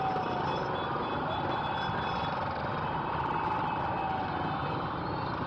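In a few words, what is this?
siren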